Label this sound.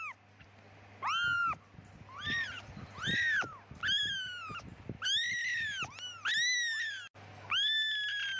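kitten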